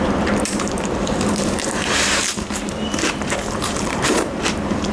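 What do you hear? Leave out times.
Close-miked chewing of rotisserie chicken, with frequent wet mouth clicks and smacks over a steady low hum.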